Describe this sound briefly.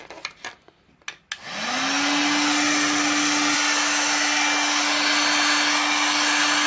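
TexAC TA-01-049 2000 W heat gun switched on: a few clicks.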